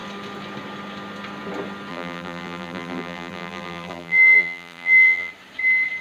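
Microwave oven running with a steady hum that stops about three and a half seconds in, followed by four short high beeps as it finishes its cycle.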